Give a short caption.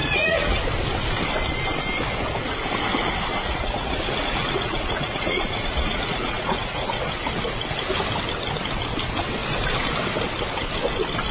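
Southern resident killer whales of J Pod calling underwater, heard through a hydrophone.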